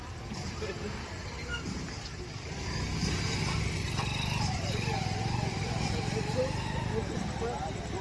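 Crowd of voices talking over a steady low engine rumble from heavy construction machinery, both growing louder about three seconds in.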